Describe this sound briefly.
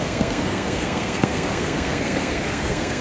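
Waves breaking and washing over a rocky shore in a steady rush.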